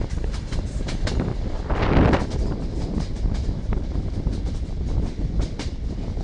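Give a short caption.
Passenger train coaches rolling along jointed track, the wheels clattering over the rail joints in short sharp clacks over a steady rumble.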